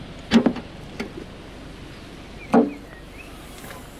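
BMW 1 Series tailgate opened by pressing the BMW roundel, which is the boot release. The latch gives a sharp click about half a second in and a lighter click a little after one second, then there is a louder clunk near three seconds as the tailgate lifts open.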